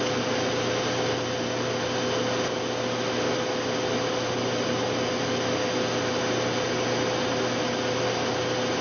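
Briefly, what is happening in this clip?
A 40 hp Monarch Series 90 lathe running steadily while taking a turning pass along a long, somewhat bowed length of pipe used as a test bar. It makes an even whir with a constant mid-pitched whine.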